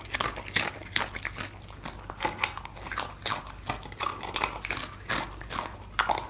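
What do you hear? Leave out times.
A dog crunching and chewing nacho chips.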